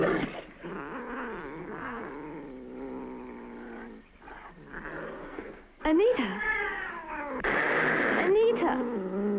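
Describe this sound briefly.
A woman's wailing, cat-like yowls and screams.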